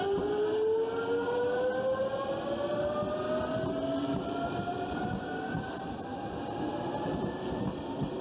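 JR Central 383 series electric train pulling away and accelerating: the traction motors' whine starts just after the beginning and climbs steadily in pitch, with higher tones rising alongside it. Underneath, the wheels knock over the rail joints.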